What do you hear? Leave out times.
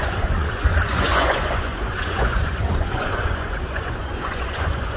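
Small bay waves lapping gently onto a sandy beach.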